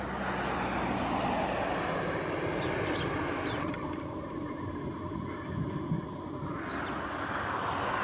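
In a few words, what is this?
insect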